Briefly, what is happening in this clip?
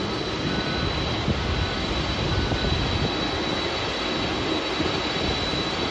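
Jet engines of a Japan Airlines Boeing 767 at taxi power: a steady rumbling hiss with a thin high whine held over it.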